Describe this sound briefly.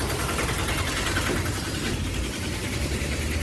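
Steady low road and engine rumble inside a moving Toyota Innova's cabin.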